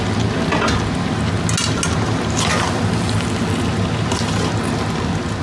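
Wooden spoon stirring and tossing pasta in a stainless steel pan, with a few short scrapes and knocks of the spoon against the pan.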